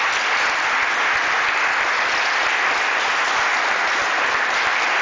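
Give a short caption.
The last chord of a flute quartet fading away in a reverberant church.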